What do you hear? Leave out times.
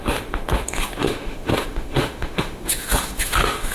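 Frozen matcha ice cubes being crunched and chewed between the teeth: a dense run of sharp crunches and cracks with no pause.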